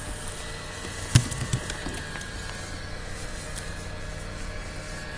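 Bow-mount electric trolling motor humming steadily on a kayak, with one sharp knock about a second in and a few softer thumps just after it.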